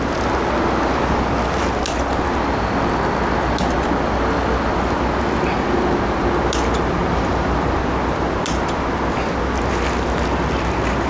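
Four sharp snips of long bonsai pruning scissors cutting small Lebanon cedar twigs, spaced about two seconds apart, over a steady background hiss.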